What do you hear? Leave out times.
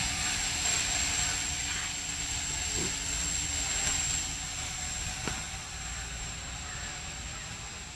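Quadcopter's electric motors and propellers buzzing in flight while it carries a battery slung beneath it. The whine wavers up and down in pitch as the motors change speed.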